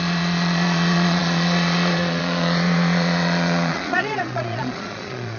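Maruti Suzuki Vitara Brezza SUV's engine held at steady high revs as it drives through deep mud, the revs dropping about three and a half seconds in.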